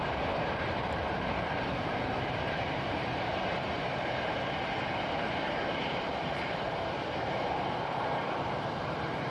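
Airbus A350-900's Rolls-Royce Trent XWB turbofan engines at takeoff thrust during the takeoff roll, a steady rushing roar as the airliner accelerates down the runway.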